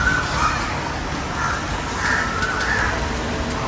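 Several bird calls over a steady low background rumble.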